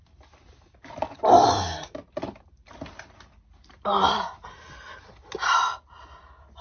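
A woman gasping and groaning after chugging soda. The loudest is a rough burst about a second in, followed by three shorter breathy groans, the last with a falling pitch.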